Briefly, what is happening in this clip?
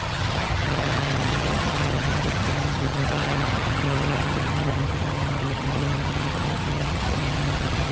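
A 4x4's engine running steadily as it drives through floodwater.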